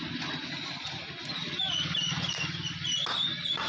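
Steel meat cleaver striking mutton on a wooden chopping block, three sharp chops in the second half, over the steady hum of an engine running.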